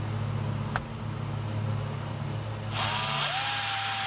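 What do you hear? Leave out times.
Cordless drill boring holes into a wooden door frame.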